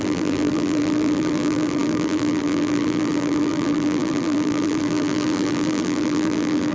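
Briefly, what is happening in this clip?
Hydraulic excavator's diesel engine running steadily close by, a constant hum over a dense engine noise.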